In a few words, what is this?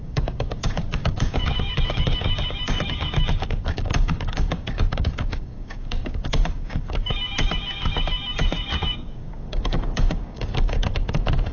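telephone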